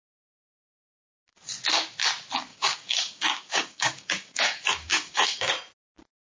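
Hand pepper mill being twisted, about fifteen short grinding clicks at roughly three or four a second. They start about one and a half seconds in and stop a little over a second before the end.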